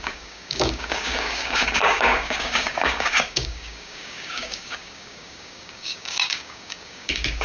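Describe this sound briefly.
A covered utility knife slitting the packing tape on a small cardboard box, in several bursts of scraping and cutting with short pauses between.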